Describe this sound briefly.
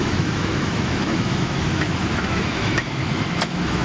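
Steady loud background noise of a large warehouse, with a handful of short sharp metallic clicks from a wrench working the nuts on an insulated pipe shoe's bolted sheet-metal clamp.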